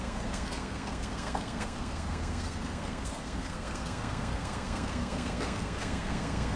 Morning Rain - Arbour Hill, Dublin - Morning Rain
Morning summer rain recorded through a window opening onto small yard - July 2012, for World Listening Day
Dublin, Co. Dublin, Ireland